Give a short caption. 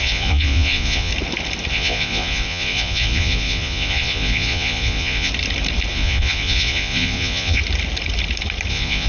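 Underwater ambience heard through a waterproof camera housing: a steady scatter of sharp clicks and crackles over a low, uneven rumble of moving water.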